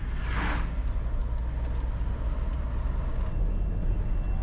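Steady low road and engine rumble inside a camper van's cab at highway speed, with a brief whoosh about half a second in as an oncoming minibus passes. A little over three seconds in the rumble changes abruptly, and a faint high steady whine comes in.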